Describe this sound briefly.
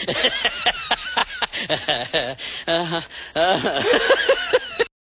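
Women talking and laughing, with quick bursts of giggling.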